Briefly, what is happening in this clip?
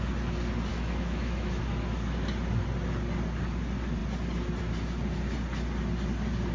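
Fairground machinery running with a steady low drone while a kiddie car carousel turns.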